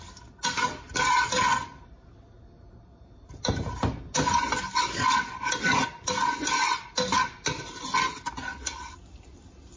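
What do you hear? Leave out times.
A metal spatula scraping and stirring chopped onions frying in a stainless steel pot, in two spells of rapid strokes with the pot ringing under them.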